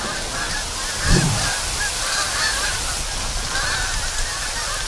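A flock of geese honking, many short calls overlapping.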